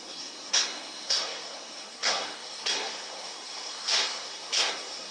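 A series of seven sharp knocks, spaced about half a second to a second apart, each ringing out briefly.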